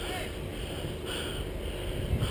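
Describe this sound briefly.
Close movement noise on a body-worn GoPro.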